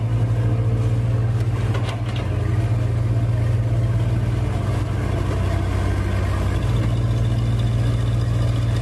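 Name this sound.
excavator engine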